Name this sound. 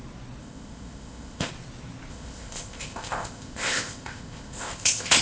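card packaging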